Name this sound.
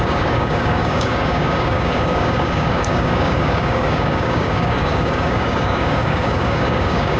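machine hum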